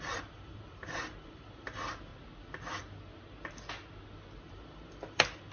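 Kitchen knife slicing a peeled avocado half on a wooden cutting board: about seven short scraping strokes as the blade cuts through and meets the board, then one sharp knock about five and a half seconds in.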